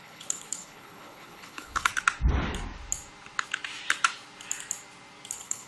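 Computer keyboard keys and mouse buttons clicking in short irregular runs as settings are entered into engraving software. One dull, low thump, the loudest sound, comes about two seconds in.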